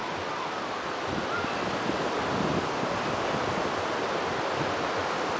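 Surf washing on a beach, a steady noise that holds even, mixed with some wind.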